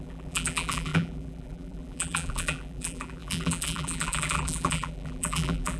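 Computer keyboard typing in several short bursts of keystrokes separated by brief pauses, quiet.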